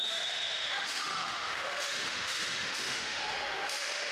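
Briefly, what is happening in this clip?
Live indoor basketball game sounds: a basketball bouncing and other sharp knocks on a hardwood court amid the chatter of spectators and players' voices in the hall.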